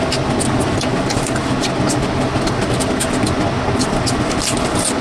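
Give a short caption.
Close-up chewing and mouth sounds of eating, with many short wet clicks and crunches.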